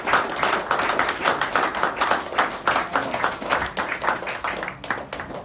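Small audience clapping and applauding, thinning out and stopping near the end.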